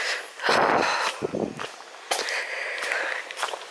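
Footsteps on a rough, stony woodland track, irregular and uneven, with one louder brief rush of noise just under a second in.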